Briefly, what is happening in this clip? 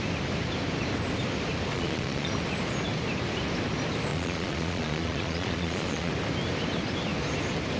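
Forest waterfall and the cascade below it: a loud, steady rush of falling and churning water.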